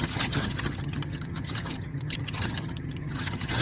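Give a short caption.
Thin plastic produce bag crinkling and crackling as a hand handles it and the turnips inside, over a steady low hum.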